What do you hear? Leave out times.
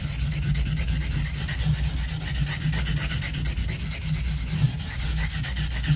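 Opinel knife blade held flat and rubbed back and forth on a wet Shapton Kuromaku 1000-grit waterstone.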